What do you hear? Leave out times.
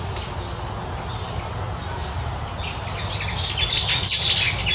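Insects shrilling steadily in the vegetation.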